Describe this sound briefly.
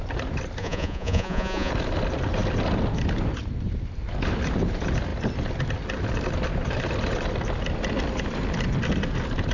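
Wind rushing over the camera microphone and a mountain bike's tyres rolling over a rough dirt trail at speed, with constant small clicks and rattles from the bike over bumps. The noise dips briefly a few times.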